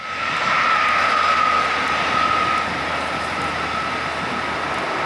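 Airbus A321-211 jet engines at low taxi power: a steady rushing jet noise with a high, thin whine running through it. The sound comes up quickly at the start and is loudest about a second in.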